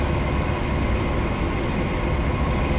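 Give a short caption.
Scania CN94UB Omnicity single-deck bus under way, heard from inside the saloon: a steady drone of diesel engine, drivetrain and road noise, with faint thin whining tones held steady above it.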